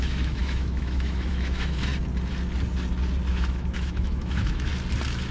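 A steady low mechanical hum, in the manner of an idling engine, under rustling and bumping as a person clambers into a car's driver's seat over cardboard and plastic protective covers.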